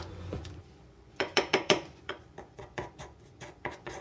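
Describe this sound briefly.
Small wooden spoon stirring red chili flakes and water into a thick paste in a small wooden bowl: scraping and clicking against the bowl.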